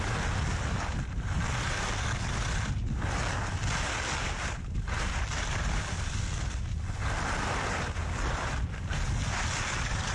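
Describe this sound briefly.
Heavy wind buffeting on the microphone of a camera held out on a selfie stick while skiing fast downhill, over the hiss and scrape of skis carving packed snow.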